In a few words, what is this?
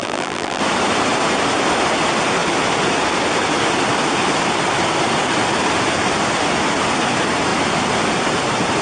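creek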